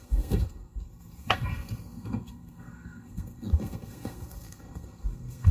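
Scattered knocks, thumps and footfalls of someone moving about a boat's deck and seats while carrying a handheld camera, with one sharper click about a second in.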